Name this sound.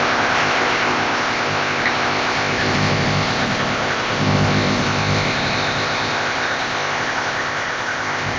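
truck engine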